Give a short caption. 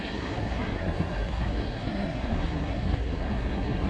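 A long freight train's cars rolling steadily past close by: tank cars, centerbeam flatcars and open-top hoppers with their wheels running over the rails. A dense low rumble carries a few thin steady high tones above it.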